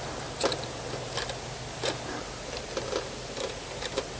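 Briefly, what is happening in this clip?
Scattered small clicks and ticks from hands splicing electrical wires, with a steady low hum underneath.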